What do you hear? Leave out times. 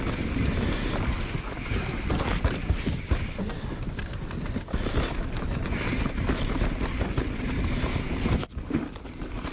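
Mountain bike descending a rough dirt trail at speed: wind buffeting the action camera's microphone over the tyres on loose dirt, with the bike rattling and knocking over bumps.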